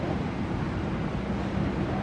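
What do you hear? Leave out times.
Passenger train in motion: a steady rumble and rush of wheels on the rails.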